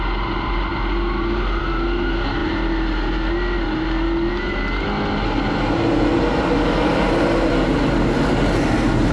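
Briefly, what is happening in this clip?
A field of dirt-track modified race cars with engines running hard.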